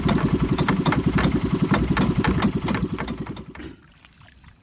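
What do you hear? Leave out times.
Small inboard engine of a motorized outrigger boat (bangka) running steadily under way, with a fast, even firing rhythm and two very short breaks.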